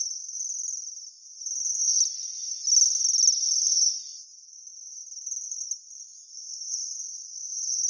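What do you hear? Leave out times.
Japanese waxwings calling: a string of high, thin trills, one after another and sometimes overlapping, as from a flock.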